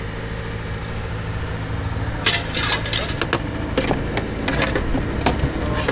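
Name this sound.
engine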